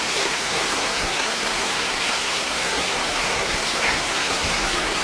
levada leading north from Funchal - frogs 2
another take on the omnipresent, croaking frogs during the levada walk towards Monte. stream flow going in a very intricate way.